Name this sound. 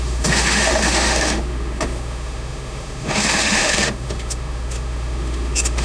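frying pan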